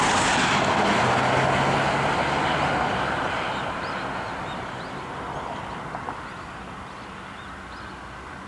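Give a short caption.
A road vehicle passing by.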